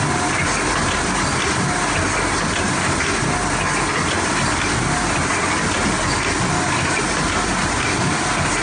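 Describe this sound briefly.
Automatic triangular nylon-mesh tea bag packing machine running: a steady clatter of rapid clicks over a constant hiss.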